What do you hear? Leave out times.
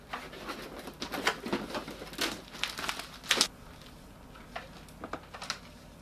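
Cardboard and plastic packaging being handled as a boxed figure is opened.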